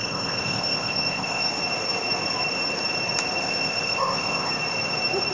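A steady high-pitched insect drone over background hiss, with a few faint short rising-and-falling calls about four and five seconds in.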